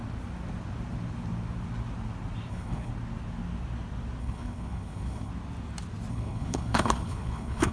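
Steady low rumble of background noise, with two sharp taps near the end from craft items being handled on the tabletop.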